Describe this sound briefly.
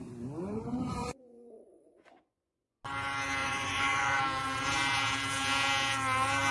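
Snowmobile engines revving.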